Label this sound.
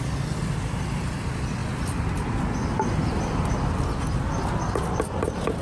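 kitchen utensils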